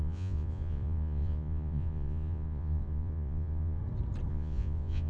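Steady low rumble of a car's idling engine heard inside the cabin, with a few faint clicks from a plastic water bottle being drunk from.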